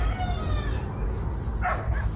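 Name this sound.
rooster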